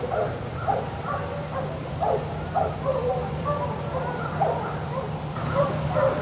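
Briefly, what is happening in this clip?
Insects singing in a steady, high-pitched drone.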